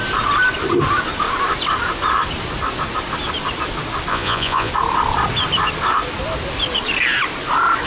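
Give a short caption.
A riverside chorus of frogs calling in quick repeated pulses, mixed with scattered bird calls.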